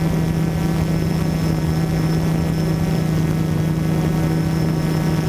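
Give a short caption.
DJI Phantom quadcopter's motors and propellers running steadily in a hover, a constant low buzz with a thin high whine above it, heard up close from the drone's own on-board camera.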